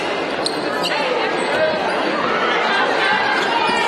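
Basketball being dribbled on a hardwood court, a few sharp bounces over the steady murmur of voices in an arena.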